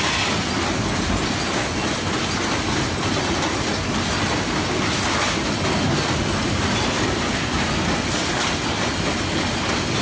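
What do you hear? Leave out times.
Automatic box-packing (cartoning) machine and its conveyors running: a steady mechanical clatter of many small knocks.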